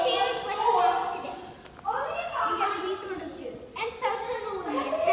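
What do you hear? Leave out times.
Children's voices: several kids talking and calling out excitedly over one another while they play.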